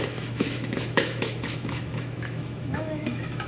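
Sharp plastic clicks and knocks as a powder scoop taps against its tub and a plastic shaker bottle while powder is scooped in. The loudest cluster comes just after the start, followed by scattered single taps.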